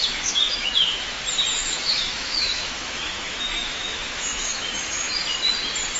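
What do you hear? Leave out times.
Small birds chirping: many short, high, quick calls overlapping each other, over a faint steady hiss.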